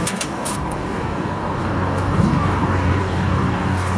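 Steady low hum of a motor vehicle running nearby, swelling a little partway through, with a few light clicks in the first second.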